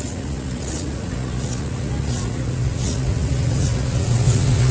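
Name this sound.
wire scraping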